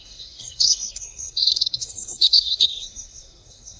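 Birds chirping and whistling: many quick high-pitched calls and a rapid trill, fading out near the end.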